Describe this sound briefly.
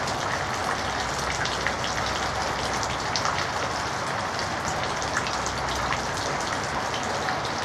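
Rain falling steadily, with individual raindrops ticking sharply and irregularly close by.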